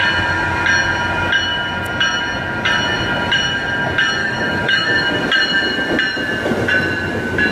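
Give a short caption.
Commuter rail train with bilevel coaches arriving and slowing along a station platform, wheels and coaches rumbling past.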